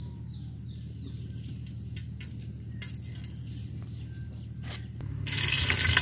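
Green chillies hitting hot oil in an aluminium pot start a loud, steady sizzle near the end. Before that, only a low hum and a few faint bird chirps.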